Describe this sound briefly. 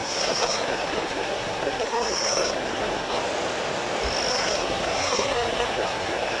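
Strong wind blowing over the waterhole webcam's microphone as a steady rush.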